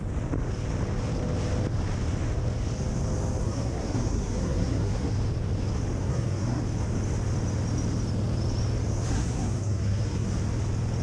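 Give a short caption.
Cruiser motorcycle engine running at road speed.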